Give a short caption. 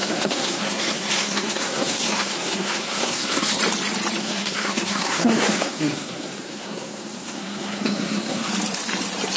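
Maruti Suzuki Alto 800's small three-cylinder petrol engine running steadily while its tyres churn and slosh through deep wet mud.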